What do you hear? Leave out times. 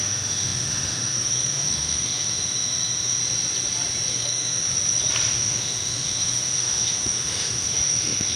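Insects trilling steadily in one continuous high-pitched tone, with a few faint clicks scattered through it.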